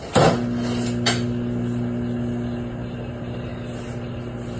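Countertop microwave oven starting with a loud click, then running with a steady low hum.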